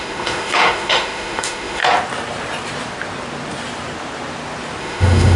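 Irwin Quick-Grip bar clamps being squeezed tight on a Kydex forming press: four sharp clicks from the trigger handles within about a second and a half, starting about half a second in.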